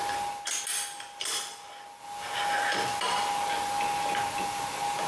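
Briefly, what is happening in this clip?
Metal-on-metal clicks and taps from a T-handle hex key turning an adjustment screw into a steel collet chuck: about five sharp clicks.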